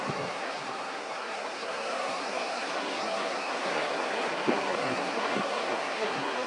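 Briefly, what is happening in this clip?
Steady wash of sea surf on a rocky shore, with occasional low thumps of wind on the microphone.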